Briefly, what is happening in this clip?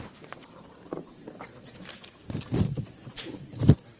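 A group of people sitting back down in office chairs: chairs shifting and knocking, with shuffling and rustling, and a few thumps.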